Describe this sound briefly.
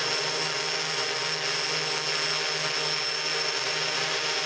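Multirotor octocopter's eight electric motors and propellers droning steadily in a hover, heard from the camera carried on the craft itself: a loud chord of steady tones topped by a high whine.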